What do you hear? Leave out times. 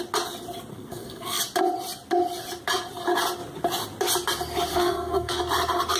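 Metal spoon scraping and knocking inside an opened tin of sweetened condensed milk, as the last of the milk is worked out. Many irregular clinks and scrapes, the can ringing briefly after the sharper knocks.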